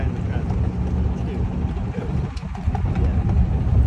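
A parked fire engine's engine idling with a steady low rumble, while people talk in the background.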